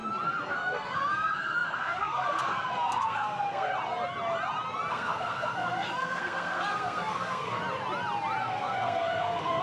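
Several emergency-vehicle sirens sounding together: one on a slow wail that climbs and falls about every five seconds, overlapped by another on a fast yelp of several rapid rises and falls a second.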